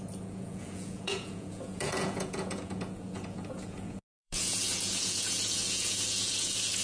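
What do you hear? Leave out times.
Butter and sesame oil sizzling in a hot wok.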